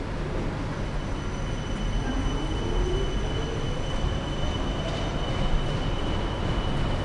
Willy-Brandt-Platz, Erfurt, Germany - Erfurt tram station ambience
Prominent onset, glides of tram wheels, people.
Recording gear: Zoom F4 field recorder.